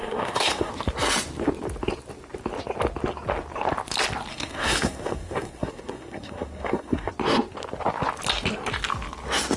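Close-miked eating sounds: a man slurping in a huge mouthful of black bean noodles and chewing, in irregular wet bursts.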